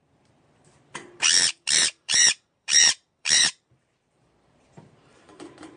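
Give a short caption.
Sun conure screeching.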